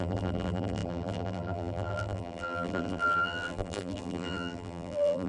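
2002 MCI D4000 coach's Detroit Diesel Series 60 engine heard from the back of the cabin, running and easing off about two seconds in. Several short high-pitched squeals and a sharp click about three and a half seconds in.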